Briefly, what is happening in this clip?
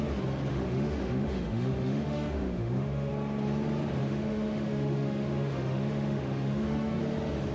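Engine of a small self-propelled bedding spreader running under load as it drives along the stall alleys spreading bedding, its pitch dipping and recovering a few times.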